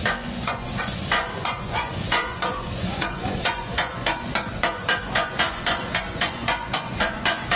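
Metal spatulas chopping fish katakat on a large flat tawa griddle: a rhythmic clatter of steel blades striking the hot griddle. It goes at about three strikes a second and quickens to a steady four a second about halfway through.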